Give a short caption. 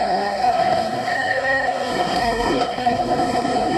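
Open-cockpit race car's engine running hard on track, heard from onboard.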